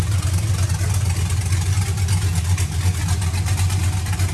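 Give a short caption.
Car V8 engine idling steadily.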